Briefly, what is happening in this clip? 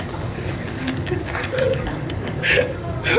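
Men chuckling and snickering quietly over a steady background hum.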